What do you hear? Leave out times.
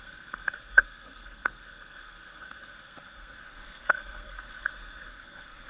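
Steady rush of river water around an inflatable raft, with scattered sharp knocks and taps throughout, a few of them much louder than the rest.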